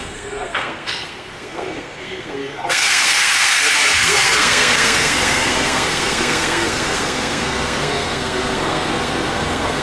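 A machine starting up: a sudden loud rush of hissing air about three seconds in, joined about a second later by a steady low motor hum, both running on.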